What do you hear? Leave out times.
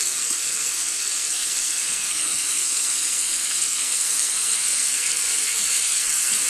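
Rohu fish pieces sizzling in hot oil as they are fried down in a spice paste: a steady hiss that grows slowly louder.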